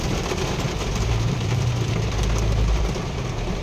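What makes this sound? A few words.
rain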